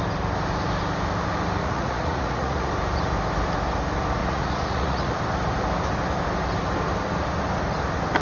Rue de Bourbuel, Niévroz, France - Square ambience
Cars, a few birds, a cock.
Tech Note : Sony PCM-M10 internal microphones.